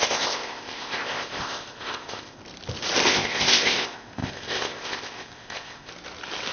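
White paper wrapping and tissue paper crinkling and tearing as they are pulled off a shoe box, in a run of irregular crackles with the loudest rustle about three seconds in.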